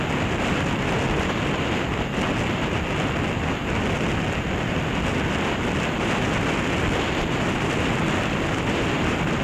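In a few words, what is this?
wind noise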